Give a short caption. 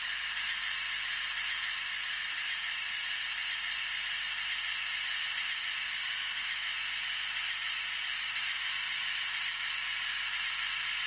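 OO-gauge model train running along its track with the camera riding on it: a steady, close mechanical rattle of wheels on rail and drive gearing.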